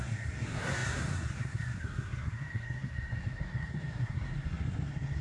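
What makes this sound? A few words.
motorcycle engine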